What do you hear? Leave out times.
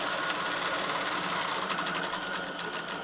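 Innova longarm quilting machine starting up and stitching steadily.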